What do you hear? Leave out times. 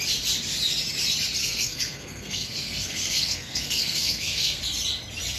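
Many small aviary birds chirping and twittering together in a dense, continuous high-pitched chatter.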